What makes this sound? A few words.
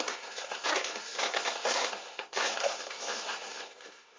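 envelope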